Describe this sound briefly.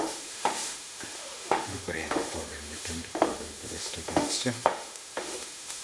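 Spatula stirring and scraping a thick ground-coconut, shallot and tomato masala as it fries in oil in a pan.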